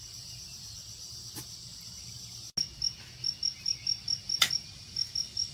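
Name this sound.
rooster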